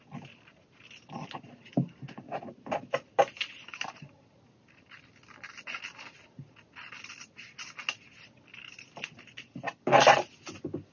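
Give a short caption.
Scissors cutting through paper pattern pieces: a faint, irregular run of snips with paper rustling and handling between the cuts.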